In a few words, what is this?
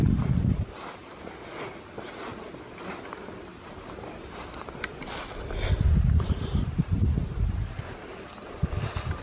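footsteps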